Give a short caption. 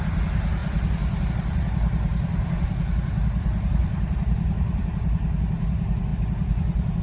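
Norfolk Southern GE wide-cab diesel locomotives running as they roll slowly past close by: a steady deep engine rumble with a hiss over it that swells and fades a few times.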